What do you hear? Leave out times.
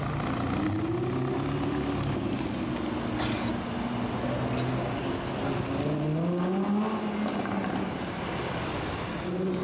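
Supercar engines, among them a Lamborghini Huracán's V10, accelerating away past the roadside.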